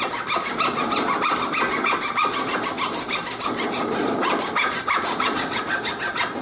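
Fine-toothed razor saw cutting through a small wooden dowel crank pin in quick, even back-and-forth strokes, trimming the pin's excess off. The sawing stops near the end.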